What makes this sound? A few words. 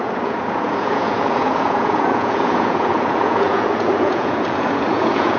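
ambience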